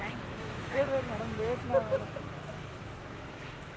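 Steady low street-traffic hum, with a few short calls from people's voices in the first two seconds.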